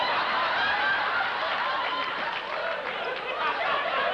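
Studio audience laughing, many voices at once at a steady level.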